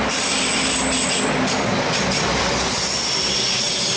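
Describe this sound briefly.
Northern class 195 diesel multiple unit approaching and running into the station, growing steadily louder.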